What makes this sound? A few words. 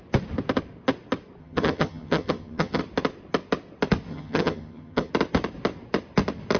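fireworks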